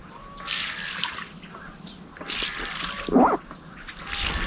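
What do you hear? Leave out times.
Light water sloshing and dripping in short intermittent splashes.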